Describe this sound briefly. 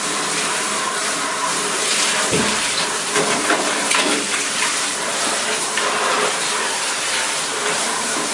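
Water from a hand-held shower head spraying over the plastic base of a disassembled inkjet printer in a bathtub: a steady rushing hiss with a few short knocks.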